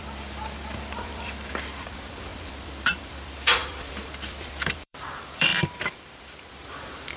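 A few sharp clinks of dishes and utensils being handled, the loudest with a brief ring about three quarters of the way through.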